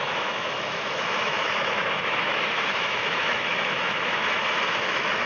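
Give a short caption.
Eurofighter Typhoon's twin EJ200 turbofan engines as the jet rolls along the runway.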